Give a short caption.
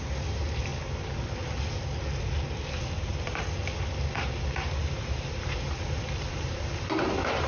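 Pork belly and kimchi sizzling in a nonstick frying pan over a gas burner as a plastic spatula stirs and scrapes through it, over a steady low rumble.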